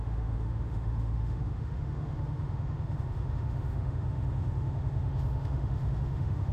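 Steady low rumble of engine and road noise inside a loaded semi-truck's cab while cruising on the highway.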